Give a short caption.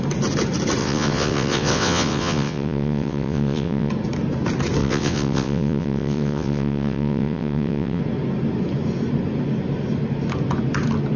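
Light clicks and taps of hands working at a desk over a steady low room hum.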